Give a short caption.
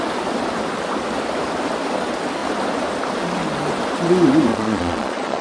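Steady rush of flowing water.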